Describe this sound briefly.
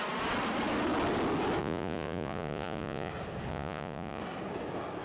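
F-16 fighter's afterburning turbofan (General Electric F110) running at high power through a display pass.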